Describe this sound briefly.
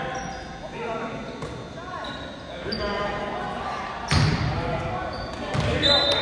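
A basketball being dribbled on a hardwood gym floor, with sneakers squeaking and indistinct shouts and chatter from players and spectators, all echoing in a large gymnasium.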